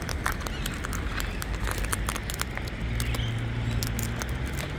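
Sulphur-crested cockatoos feeding from a plastic seed tray: a continuous, irregular stream of sharp ticks and clicks as their beaks pick at and crack the seeds.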